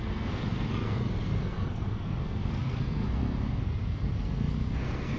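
Bajaj Pulsar NS200 single-cylinder motorcycle engine running steadily under way, with road noise.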